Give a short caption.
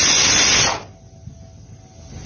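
Hawkins pressure cooker whistling: steam hissing out under the lifted weight valve, a loud high hiss in two long releases with a short silent break between them. These are the two whistles that tell the pulao rice inside has reached pressure and is cooked.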